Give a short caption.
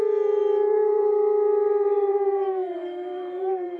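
Gray wolves howling in chorus: two long howls held on a steady pitch overlap.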